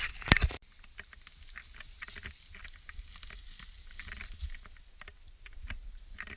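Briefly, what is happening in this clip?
Mountain bike riding a rough trail.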